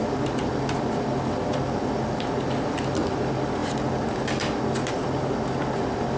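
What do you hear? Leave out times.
Scattered light clicks and scrapes from a small screwdriver and fingers working along the edge of a laptop's LCD panel and its metal frame.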